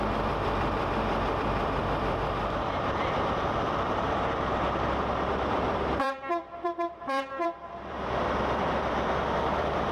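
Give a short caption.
InterCity 125 power car's diesel engine idling steadily at the platform.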